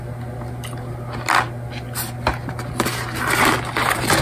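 Handling noise from a cardboard box being turned over in the hands: one sharp tap about one and a half seconds in, then light rustling and small clicks near the end, over a steady low hum.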